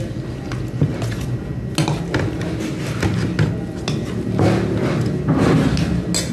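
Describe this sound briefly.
A stainless steel bowl and metal spoon clinking and knocking irregularly as raw shrimp are tossed by hand in cornstarch, with soft handling noise between the clinks.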